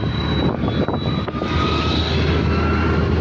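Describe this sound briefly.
A motor two-wheeler being ridden along a road.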